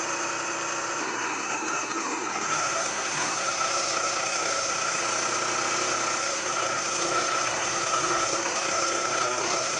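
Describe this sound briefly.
Vertical milling machine running, its cutter taking a pass across a rough cast iron angle plate casting as the table feeds it along.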